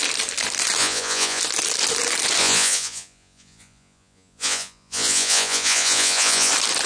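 Clear plastic packaging bag crinkling as a hand works inside it to open it, with a pause of about a second and a half midway before the crinkling resumes.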